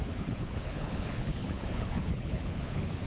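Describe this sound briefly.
Steady rushing noise of the Horseshoe Falls at Niagara and the churning water below, with wind buffeting the microphone.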